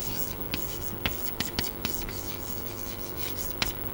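Chalk writing on a chalkboard: faint, irregular taps and scratches of the chalk stick as an equation is written.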